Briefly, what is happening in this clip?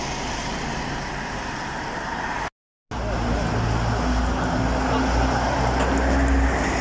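City buses running and pulling past in street traffic, with steady engine and road noise.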